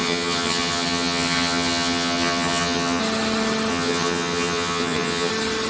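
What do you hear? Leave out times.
Hydraulic scrap metal baler's power unit running with a steady hum: a low tone with a higher one above it, over a machine whir.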